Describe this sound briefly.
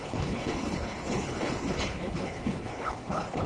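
Wheels of a departing train, hauled by an EF58 electric locomotive, clattering over rail joints: an irregular run of sharp knocks over a steady rumble.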